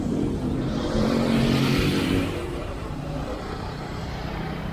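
Road traffic heard while driving: a steady low engine and road rumble. It swells louder with a rising then falling hiss for a second or so around one and a half seconds in, then settles back.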